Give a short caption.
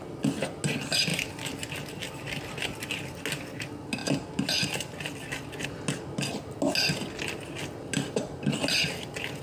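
Metal spoon stirring thick banana cake batter by hand in a bowl, clinking and scraping against the sides in quick, irregular strokes.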